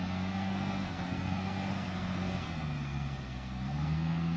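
Heavy diesel engine of a wheeled tractor hauling a loaded Bell pull scraper, running hard under load. Its pitch dips for a moment about two and a half seconds in, then climbs back.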